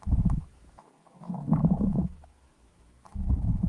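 Underwater sound picked up by a submerged camera: three muffled low rumbles about a second and a half apart, with a few faint clicks between them.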